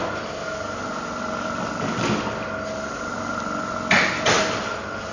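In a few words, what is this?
swing chains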